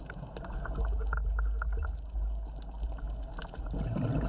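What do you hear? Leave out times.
Scuba regulator breathing underwater.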